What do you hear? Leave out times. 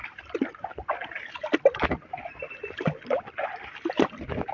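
Shallow water in a flooded field sloshing and splashing irregularly, as someone wades through it, with scattered small clicks.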